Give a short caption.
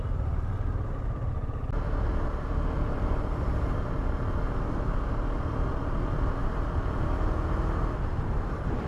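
Motorcycle on the move: steady engine and road noise.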